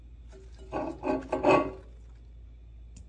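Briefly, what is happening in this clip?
Hands handling cut corn-cob pieces among spinach leaves in a ceramic bowl.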